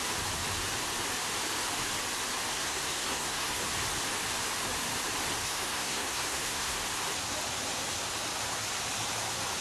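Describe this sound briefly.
Waterfall cascading over rocks: a steady, even rush of falling water, with the hiss strongest in the high range.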